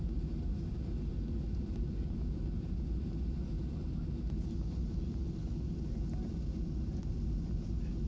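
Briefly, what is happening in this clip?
Jet airliner cabin noise while taxiing.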